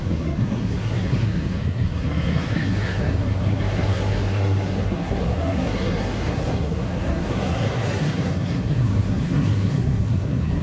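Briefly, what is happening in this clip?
Double-stack intermodal well cars rolling past close by: a steady, loud rumble of steel wheels on rail with clanking over the joints and a faint high wheel squeal at times.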